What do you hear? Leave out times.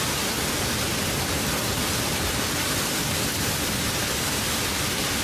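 Heavy rain pouring down in a steady hiss.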